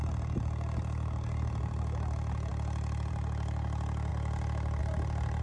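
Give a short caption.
Tractor diesel engine running steadily under load while pulling a tined cultivator through the soil, growing slowly louder as it approaches.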